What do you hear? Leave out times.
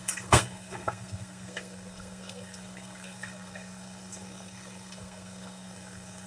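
Meat frying in a cast-iron skillet over a gas burner with a steady faint sizzle.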